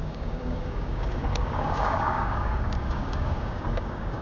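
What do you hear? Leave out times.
Steady low rumble of a motor vehicle.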